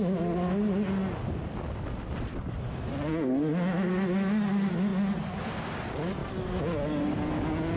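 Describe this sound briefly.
Yamaha YZ125 two-stroke single-cylinder motocross engine at race pace, revving hard. Its pitch repeatedly climbs, breaks and drops with throttle and gear changes.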